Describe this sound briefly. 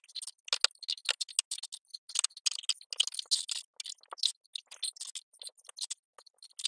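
Small plastic LEGO pieces rattling and clicking as they are picked through in a plastic tray and pressed together: a dense, irregular run of light clicks, busier in several stretches.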